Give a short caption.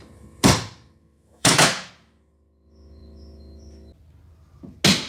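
Electrical switchgear in the grid-connection cabinets clunking over as mains power returns.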